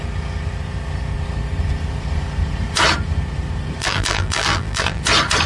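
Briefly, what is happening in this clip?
Sharp metallic clicks of hand tools on a big-block Chevy's valve train: a single click.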